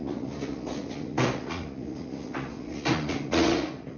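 A running microwave oven hums steadily and low. Over it come three sharp clacks, one about one and a half seconds in and two close together near three seconds in, as the microwave door is worked and a plate is handled.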